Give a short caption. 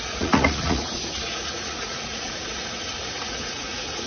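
Dishes and cutlery being handled while cleaning a kitchen, with about half a dozen separate sharp clinks and clatters over a steady hiss.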